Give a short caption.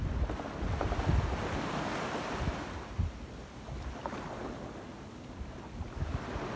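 Small waves breaking and washing up a sandy beach.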